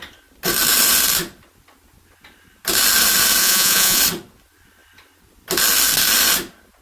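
MIG welding on the steel sill of an Aston Martin DBS V8 body in short runs: four bursts of arc noise, the longest about a second and a half, with pauses of a second or two between them.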